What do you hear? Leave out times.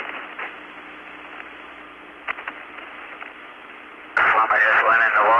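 Two-way voice radio traffic with a narrow, tinny sound: three long stretches of hard-to-make-out speech over a steady static hiss, with hiss alone between them.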